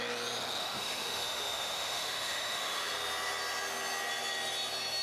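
Makita SP6000J plunge track saw with a 6.5-inch blade cutting steadily through a sheet of plywood along its guide rail: a steady high motor whine over dense sawing noise.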